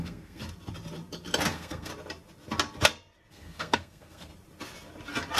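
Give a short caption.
Sheet-metal lid of a Pioneer SA-620 stereo amplifier being fitted and screwed down: irregular clicks, knocks and scrapes of the cover and screwdriver.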